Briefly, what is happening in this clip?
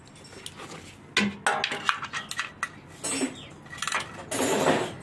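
Metal hand tools clinking and a socket ratchet clicking as the engine-oil drain plug is refitted and wrenched tight, with irregular sharp clicks and a few louder clattering bursts.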